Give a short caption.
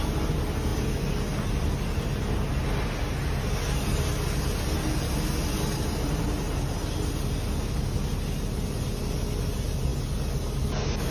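Heavy mining machinery running steadily as a P&H 4100 XPC electric rope shovel swings and digs its dipper into a rock pile beside a haul truck: a constant low machine hum over an even rumble.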